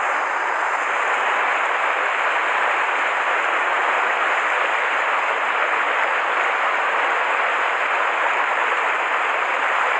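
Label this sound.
stream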